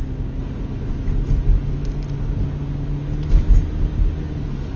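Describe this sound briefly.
Steady hum of a Toyota Matrix's engine and the low rumble of its tyres on a snow-covered road, heard from inside the cabin, with irregular low bumps.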